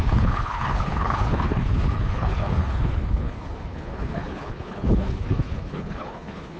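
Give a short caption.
Wind buffeting the microphone of a walking action camera as a low, uneven rumble, over the ambience of a narrow city street with faint passing voices.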